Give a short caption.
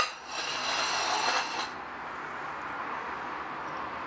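Metal fork and ceramic plate clinking.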